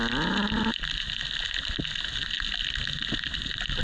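Underwater sound picked up by a submerged camera: a steady muffled hiss of the sea with scattered clicks and crackles. In the first second there is a short, muffled, voice-like tone that rises in pitch.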